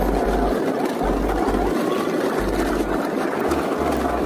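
Shallow creek water running over rocks, a steady rushing noise, with wind buffeting the microphone in low, on-and-off rumbles.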